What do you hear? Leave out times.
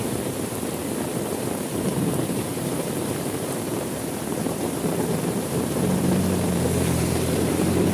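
Steady heavy rain falling on a car's window and roof, heard from inside the car.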